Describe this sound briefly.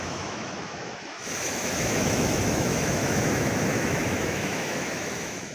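Surf breaking and washing up a pebbly shore.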